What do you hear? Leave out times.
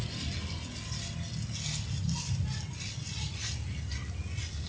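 Thin clear plastic bag crinkling as it is pulled open by hand, over a steady low rumble.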